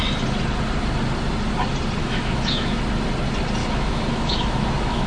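Steady low rumble of an idling car heard from inside the cabin, with a few faint, short high chirps now and then.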